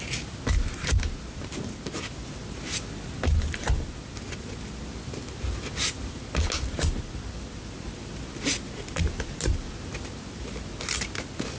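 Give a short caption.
Stacks of paper memo cards being handled: irregular light taps and clicks as cards are squared, shuffled and set down.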